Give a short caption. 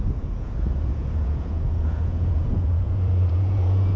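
Street traffic heard from a moving bicycle beside lines of cars.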